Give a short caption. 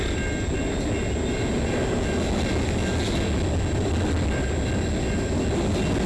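Freight train cars rolling past close by: a steady, loud rumble and clatter of steel wheels on the rails, with thin steady high tones over it.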